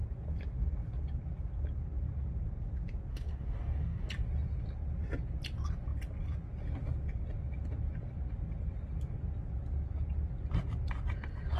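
Chewing and mouth sounds, with a fork and knife clicking and scraping on a plate, over a steady low hum. Near the end comes a denser run of scraping and clicks as the knife cuts through the food on the plate.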